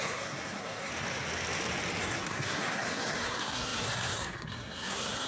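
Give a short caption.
Torrential rain pouring down on a car's roof and windscreen, heard from inside the car.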